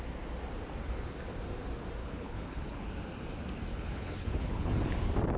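Wind rushing over the microphone of a camera on a moving bicycle: a loud, steady low rumble with hiss. The hiss drops away abruptly near the end.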